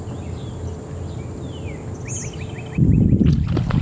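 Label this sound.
wind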